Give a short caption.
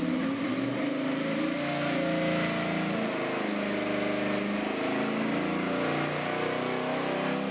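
441-cubic-inch LS7-type V8 crate engine running on an engine dyno.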